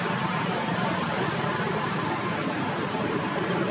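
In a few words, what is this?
traffic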